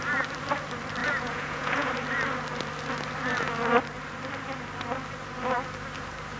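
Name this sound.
fire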